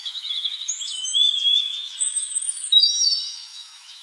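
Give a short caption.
Birds singing: faint, high-pitched chirps and trills in repeated phrases.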